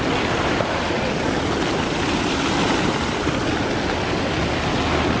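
Steady rushing of water from a fountain.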